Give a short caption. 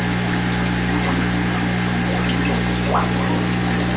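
Aquarium water circulation: water trickling and pouring over a steady low pump hum.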